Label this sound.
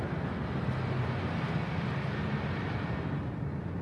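traffic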